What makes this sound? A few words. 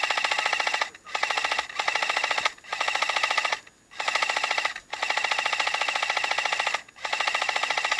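airsoft gun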